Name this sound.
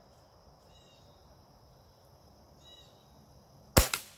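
air rifle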